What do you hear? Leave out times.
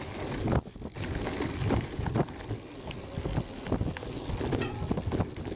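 Mountain bike rolling over a loose gravel and stone track, with many small knocks and rattles from the bike and wind buffeting the microphone.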